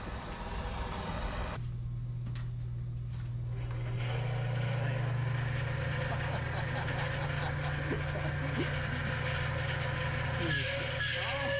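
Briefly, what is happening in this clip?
A steady low mechanical hum, with people talking in the background.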